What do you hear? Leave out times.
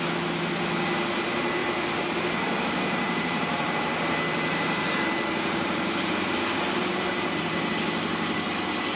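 Plastic recycling plant machinery running steadily: a continuous electric motor hum with a thin high whine over it.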